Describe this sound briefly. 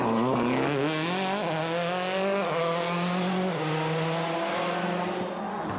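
World Rally Car's turbocharged four-cylinder engine running hard on a stage, its pitch climbing and dropping again and again as it revs up and shifts through the gears.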